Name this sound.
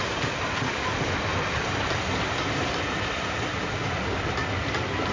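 steam train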